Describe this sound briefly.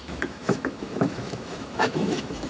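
Scattered sharp clicks and knocks of hard plastic, about nine in all, as a trim pry tool works at a plastic seat-belt anchor cover on a car's interior pillar trim, prying at its two retaining clips.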